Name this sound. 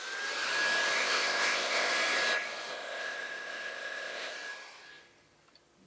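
hair dryer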